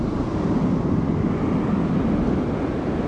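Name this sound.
ocean waves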